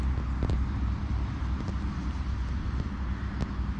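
Steady traffic noise from a nearby motorway: a continuous low rumble and rush with no single vehicle standing out.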